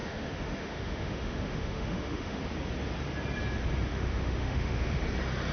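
Steady rushing wind and road noise on a helmet or body camera microphone, with a low hum from the Yamaha Mio M3 scooter's engine underneath, slowly growing louder.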